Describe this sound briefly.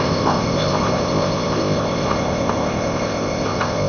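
Small gear pump starting up and running with a steady hum, while water mixed with air from its outlet splashes and bubbles into a stainless steel bowl with many small irregular pops.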